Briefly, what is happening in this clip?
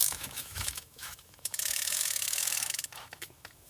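Miya Epoch Command X-8S electric fishing reel's motor whining as it turns the spool.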